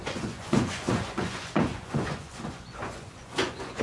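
Footsteps of a person walking through a room: a series of soft, irregular knocks.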